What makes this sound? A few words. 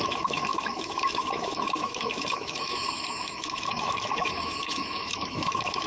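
diver bubbles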